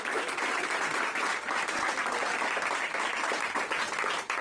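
Audience applauding, with the clapping thinning out near the end.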